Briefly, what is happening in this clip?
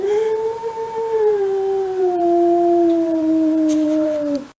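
Tabby-and-white domestic cat giving one long, low yowl at another cat on the other side of a glass door: a territorial threat call.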